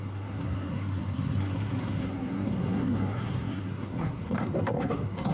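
Steady low hum, then a few sharp clicks and knocks about four and a half to five and a half seconds in.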